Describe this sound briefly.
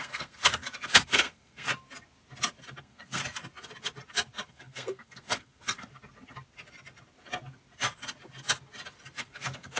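Irregular light clicks, taps and rubbing as a bandsaw blade is handled and seated by hand on the aluminium wheels of a Ryobi 9-inch bandsaw.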